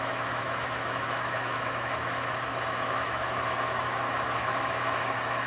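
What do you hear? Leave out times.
Hand-held gas soldering torch burning with a steady rushing hiss.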